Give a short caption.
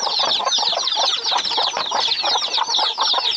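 Domestic chickens clucking and calling.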